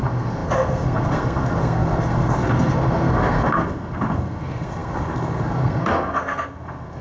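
Link-Belt 330LX excavator's diesel engine running steadily while its hydraulic scrap shear bites into and shoves sheet-metal scrap, giving sharp metal clanks and crunches; the loudest comes about three and a half seconds in and again about five and a half seconds in.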